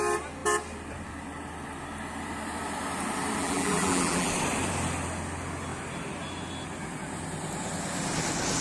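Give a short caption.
Highway traffic going by.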